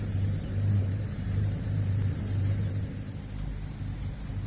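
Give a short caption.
Tour boat's engine running steadily while under way.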